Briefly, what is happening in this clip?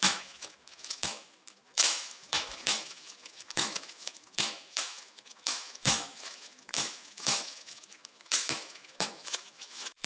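Bubble wrap being popped by hand, one bubble at a time.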